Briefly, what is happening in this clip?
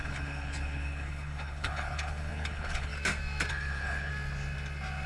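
Hydromak paving machine's engine running steadily as it drives, with sharp metallic clanks from the paving clamp and its load now and then.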